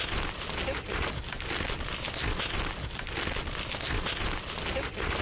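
Nylon play-parachute fabric rustling and crinkling close to the microphone in irregular swishes.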